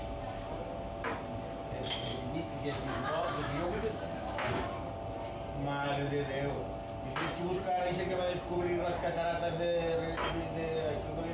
Soundscapes > Indoors
Bar Albuixech
This audio contains sounds inside a bar like plates,forks,voices at Albuixech,Spain.
FORKS, PLATES, SPOONS